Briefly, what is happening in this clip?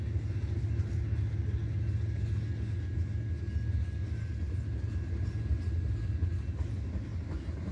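Freight train cars rolling past: a steady low rumble of steel wheels on rail.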